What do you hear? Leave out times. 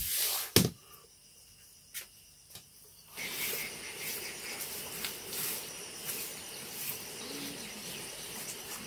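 Short broom sweeping a concrete floor.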